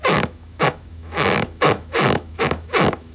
Sound effects > Human sounds and actions
The creaky floors in my bedroom.
Creak, floorboard, loud, old-house